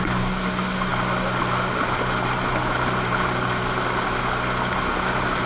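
A small boat's motor running at a steady speed, with water rushing and splashing along the metal hull; one short knock just after the start.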